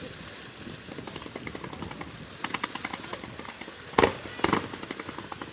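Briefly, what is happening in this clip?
Fireworks display.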